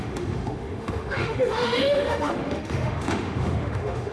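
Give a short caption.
A basketball being dribbled and bounced on an indoor gym court during a youth game, with players' feet moving on the floor and voices calling out across the hall.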